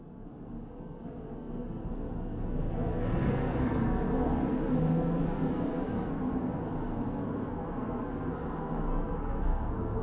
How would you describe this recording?
listening to globe sculpture with contact mics